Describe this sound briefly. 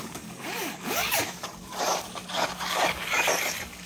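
Tamiya Rising Fighter electric RC buggy driving on a dirt track. Its motor whines, rising and falling in pitch as it speeds up and slows, with repeated bursts of rustling noise from the wheels on the ground.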